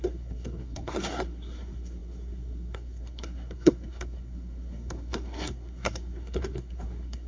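Small clicks and taps of flush cutters and a soldering iron tip against a tachometer circuit board and a resistor lead being desoldered, with one sharper click about three and a half seconds in and a brief scratchy noise earlier. A steady low hum runs underneath.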